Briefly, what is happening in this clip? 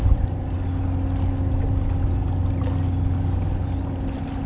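An engine running steadily.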